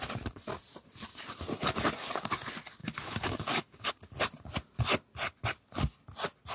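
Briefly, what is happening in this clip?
Fingertips tapping and scratching on a sheet of white foam sponge.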